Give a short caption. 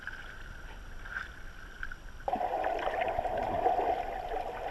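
Water sloshing and gurgling around a GoPro camera held at the sea surface.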